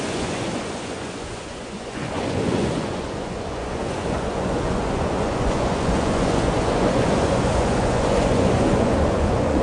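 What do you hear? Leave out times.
Ocean surf washing on a beach, with wind on the microphone.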